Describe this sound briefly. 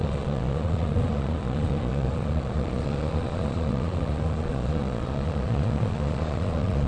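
Steady low mechanical rumble with a constant mid-pitched hum.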